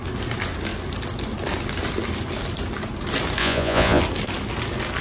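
Thin plastic shrink-wrap bag rustling and crinkling as a whole raw chicken is worked down into it, with a louder handling sound about four seconds in.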